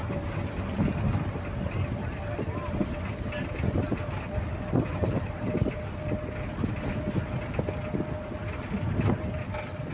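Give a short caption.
Steady travel noise heard from inside a moving road vehicle.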